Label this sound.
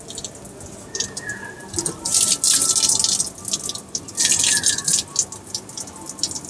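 water splashing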